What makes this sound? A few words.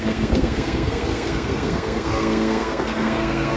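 wind noise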